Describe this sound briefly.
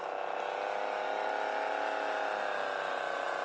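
Radio-controlled scale-model logging truck driving under a heavy log load, its drive motor and gear train whining.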